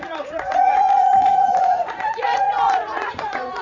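Young people shouting and yelling over one another, with a long drawn-out high cry from about one to two seconds in, and scattered knocks and claps.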